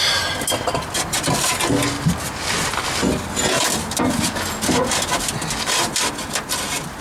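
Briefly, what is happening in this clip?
Irregular metallic clanks, knocks and rattles of hand tools and steel exhaust pipe being handled under a car during an exhaust pipe replacement.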